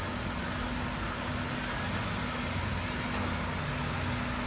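A steady low mechanical drone with a constant hum, like engines or machinery running, unchanging throughout.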